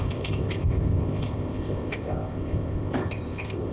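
Irregular metallic clicks and clinks as a long-handled wrench turns and loosens a screw on a cartoning machine's steel frame, over a steady low hum.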